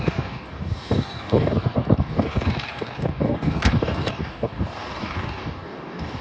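A train moving through the station, its rumble and clatter mixed with wind buffeting the microphone. The noise is heaviest over the first four seconds and eases after.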